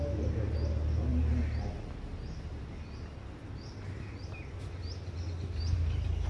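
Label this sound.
bird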